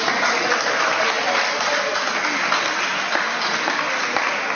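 Small crowd clapping and applauding, with voices mixed in.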